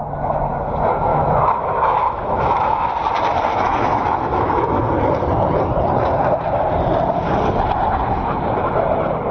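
Blue Angels jet engines roaring overhead, loud and steady for about ten seconds before falling away sharply just after the end.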